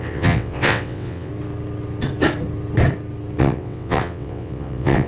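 About eight sharp knocks at uneven spacing, each short and loud, over a steady machine hum.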